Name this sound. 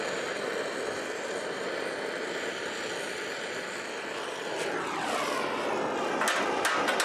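oxyacetylene torch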